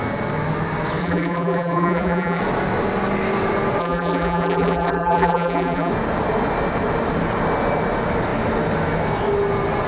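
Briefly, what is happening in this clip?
Trolleybus interior while driving: the electric traction drive whines in several rising tones as the vehicle gathers speed, over tyre and road noise.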